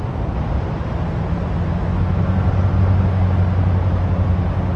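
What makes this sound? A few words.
engine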